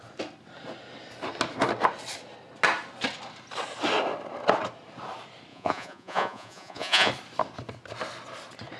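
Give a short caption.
Handling a sealed hockey card box: lid and box parts scraping and tapping, a knife slitting the seal sticker on the inner box, and the cards being slid out. The sounds are irregular scrapes, taps and rustles with short pauses between them.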